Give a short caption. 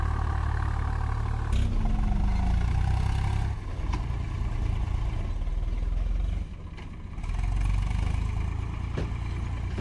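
Diesel tractor engine running loudly and steadily, the sound changing abruptly several times where one stretch of footage cuts to the next.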